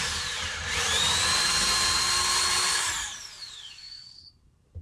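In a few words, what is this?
electric drill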